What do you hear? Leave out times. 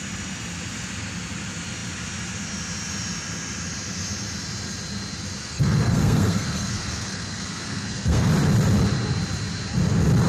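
Jet dragster's turbine engine running.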